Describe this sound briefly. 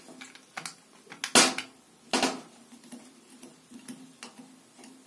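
Irregular clicks, taps and clatter of small 3D-printed plastic parts and steel screws being handled and fitted together by hand on a metal bench.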